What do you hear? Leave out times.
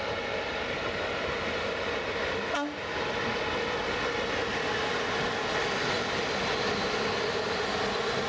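Container freight train hauled by an LE 5100 kW electric locomotive rolling past at close range.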